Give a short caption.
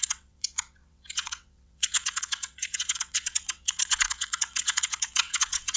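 Fast typing on a mechanical keyboard with Kailh Speed Bronze (Thick Gold) clicky switches: rapid runs of sharp clicking keystrokes in bursts, broken by brief pauses.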